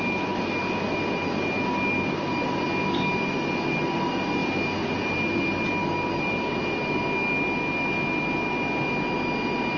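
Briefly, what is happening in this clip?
Steady ambience of a busy seafood market.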